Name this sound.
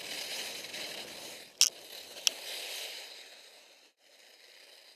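skis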